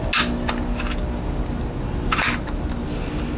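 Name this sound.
pistol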